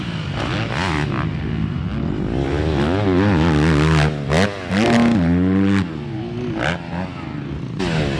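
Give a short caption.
Motocross bike engines on a supercross track, revving up and backing off again and again, the pitch climbing and dropping in quick sweeps.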